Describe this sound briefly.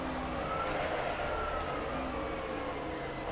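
Iveco Urbanway 12M city bus driving, heard from inside the passenger cabin: a steady engine and drivetrain drone with a whine that rises and falls in pitch as the bus changes speed, and a few light clicks and rattles.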